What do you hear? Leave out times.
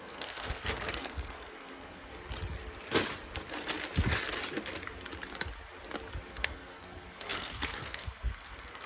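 Clear plastic bags crinkling and rustling as bagged plastic model-kit runners are lifted and handled, with occasional soft knocks against the cardboard box.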